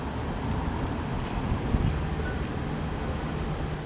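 Steady outdoor background noise, mostly a low rumble like distant road traffic, with no single event standing out.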